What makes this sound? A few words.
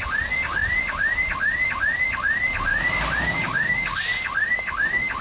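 reversing alarm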